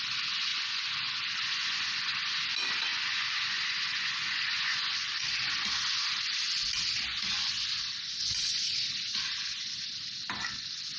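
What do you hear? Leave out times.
Chicken pieces and ginger-garlic paste frying in hot oil in a karahi over a high flame, a steady sizzle.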